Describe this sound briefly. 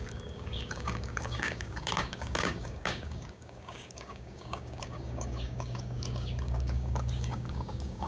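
Dog chewing a raw half turkey wing.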